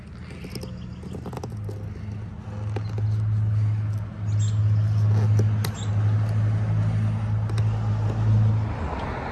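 A steady low hum, loudest from about one and a half to eight and a half seconds in, over faint scratches and clicks of a razor blade shaving cured windshield-repair resin flush with the glass.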